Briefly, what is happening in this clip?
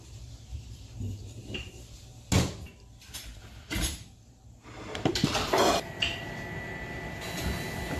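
Brava countertop oven being loaded and started: scattered clicks and knocks of the door and metal tray.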